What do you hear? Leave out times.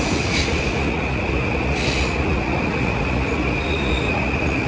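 Metro-North electric multiple-unit commuter train running on the rails, with a steady high-pitched wheel squeal throughout.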